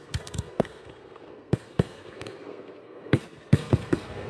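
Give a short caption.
Aerial fireworks display.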